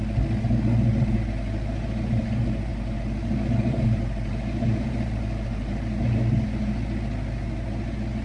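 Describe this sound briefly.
Foxbody Mustang engine idling on a freshly installed MegaSquirt 2 ECU, a steady low hum that swells and dips a little. It is running rich, around 11.9 to 12 air-fuel, while the idle cells of the fuel (VE) table are lowered, and the tone changes with each edit.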